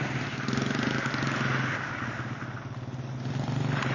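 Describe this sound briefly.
Go-kart's Honda GX200 single-cylinder four-stroke engine running.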